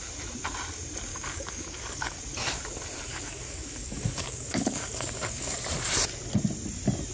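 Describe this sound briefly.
Small dogs moving about on a nylon tent floor: scattered taps, knocks and rustles.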